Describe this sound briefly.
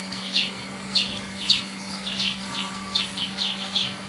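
Brown hens foraging with a few soft, low clucks.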